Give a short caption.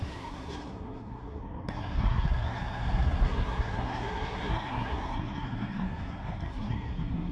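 Engines of tracked M113 armored personnel carriers and a semi truck running in a string of shots, the sound changing abruptly several times.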